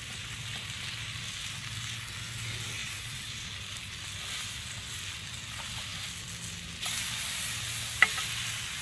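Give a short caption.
Thick steaks sizzling in a frying pan set on campfire embers.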